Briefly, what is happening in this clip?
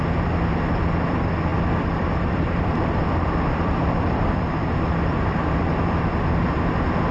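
Loud tyre roar from a Mazda MX-5 ND2 on the road, heard from a bumper-mounted camera, with the car's four-cylinder engine and exhaust note underneath.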